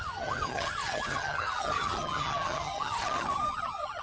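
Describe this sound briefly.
Siren sounding a fast yelp and a slow wail at the same time over a low rumble.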